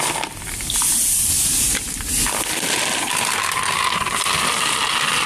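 Black burst-charge-coated rice puffs rattling as they are shaken in a plastic tub and poured out onto a tray: a dense, dry hiss of many small pellets knocking together, full of tiny clicks.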